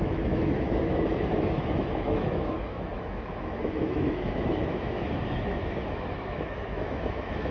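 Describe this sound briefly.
An excursion train's passenger cars roll past, wheels rumbling and clicking on the rails.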